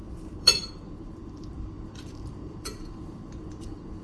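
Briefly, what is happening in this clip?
Knife and fork clinking and scraping on a ceramic plate as an omelette is cut.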